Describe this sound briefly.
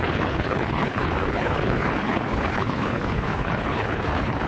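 Steady wind rush buffeting a wing-mounted action camera's microphone, with the Zenith CH200 light aircraft's engine and propeller running beneath it at an even level throughout the approach and touchdown.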